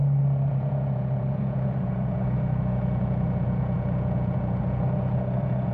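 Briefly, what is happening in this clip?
Yamaha Tricity 300 scooter's engine running steadily while riding at cruising speed, with wind and road noise. The engine note drops slightly and recovers a couple of times as the speed eases.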